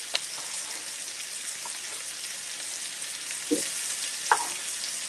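Ribeye steak searing in butter in a hot pan, a faint steady sizzle, with a few light knife taps on a wooden cutting board as peppers are cut.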